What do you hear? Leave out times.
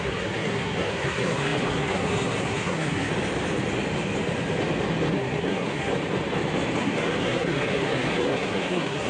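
Freight train cars rolling past: steel wheels clattering over the rail joints in a steady rumble.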